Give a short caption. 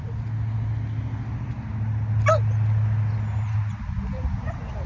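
A dog barking and yipping.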